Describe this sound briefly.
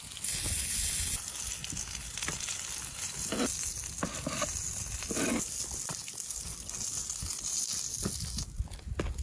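Potato slices and corn sizzling on a hot flat stone slab.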